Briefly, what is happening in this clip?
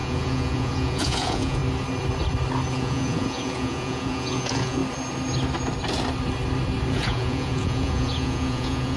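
Diesel engine of a Pak-Mor rear loader garbage truck running steadily, with several sharp knocks and clatters as wooden boards and demolition debris are thrown into the rear hopper.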